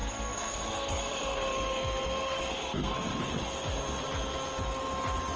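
Electric hand mixer running at a steady speed, its motor whining evenly as the beaters spin in a bowl of batter, with a brief knock about two and a half seconds in.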